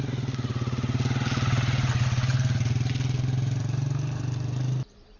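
A small motorcycle engine runs steadily as the bike rides past at low speed, growing louder toward the middle and then easing as it moves away. The sound cuts off abruptly near the end.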